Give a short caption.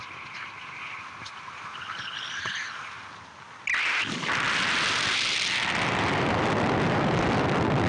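Wind rushing and buffeting over the microphone of a moving vehicle, mixed with the vehicle's engine and tyre noise.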